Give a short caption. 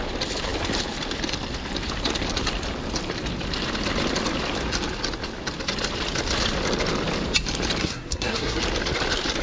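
Downhill mountain bike descending a dirt trail.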